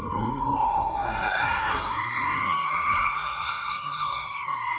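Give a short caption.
Fire engine sirens wailing, several rising and falling tones overlapping.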